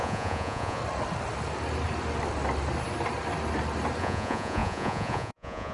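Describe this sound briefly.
Heavy diesel earthmoving machines running, in three short cuts. First a crawler bulldozer's engine runs steadily while it pushes sand.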